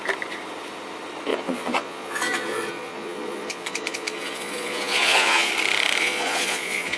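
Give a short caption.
Drink-making sounds at a café counter.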